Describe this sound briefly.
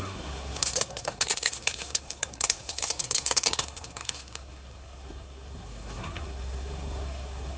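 A car tyre rolling slowly over things on paving and crushing them. There are three spells of crackling and crunching over the steady low running of the car's engine.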